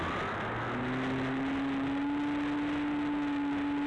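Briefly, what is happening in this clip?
Electric motor and propeller of a Multiplex Easy Star II RC plane, recorded on board.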